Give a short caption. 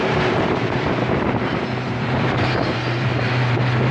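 Motorboat running at speed: a steady low engine drone over the rush of water, with wind noise on the microphone.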